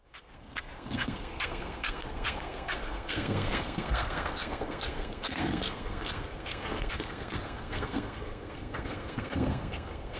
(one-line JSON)
{"date": "2009-01-16 21:42:00", "description": "cracking snow in Stadt Wehlen: Germany", "latitude": "50.95", "longitude": "14.03", "altitude": "138", "timezone": "Europe/Berlin"}